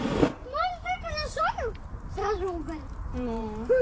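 A portable butane gas torch hissing as it lights firewood in a kettle grill, cut off abruptly about half a second in. After that comes a high-pitched voice with short, rising and falling phrases.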